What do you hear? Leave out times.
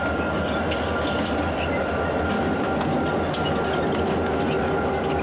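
Freight train rolling past, loud and steady, with sharp irregular clicks from the wheels over the rail.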